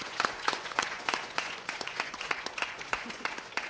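Audience applauding: many hands clapping densely and steadily.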